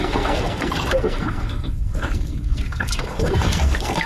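Water lapping against the hull of a small drifting boat, over a low steady rumble, with scattered faint clicks and taps.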